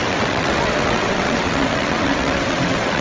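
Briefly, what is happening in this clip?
Steady hubbub of a busy shopping-mall atrium: many distant voices and footsteps blended into an even hiss, with brief snatches of indistinct nearby talk now and then.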